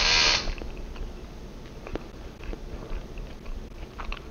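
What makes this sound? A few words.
chewing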